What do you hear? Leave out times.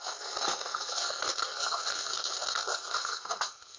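Plastic courier mailer bag crinkling and rustling as hands work at opening it.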